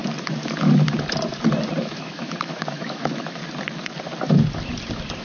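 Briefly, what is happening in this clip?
Rain falling on the lake and the kayak, with many sharp ticks of drops landing close to the microphone.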